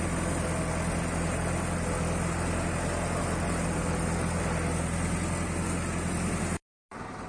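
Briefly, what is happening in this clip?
An engine runs steadily with a strong low hum.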